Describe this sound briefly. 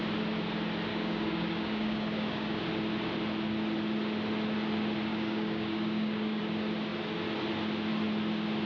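Corrugated cardboard production line machinery running in a factory hall: a loud, steady hum of several held tones over a broad rushing noise.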